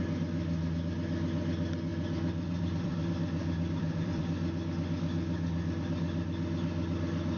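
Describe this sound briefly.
1970 Dodge D100's 318 V8 idling steadily, with an even low running note and no revving.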